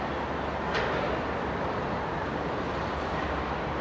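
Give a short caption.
Heavy construction machinery, such as pipelayers and a trencher, with engines running in a steady, unbroken mechanical din.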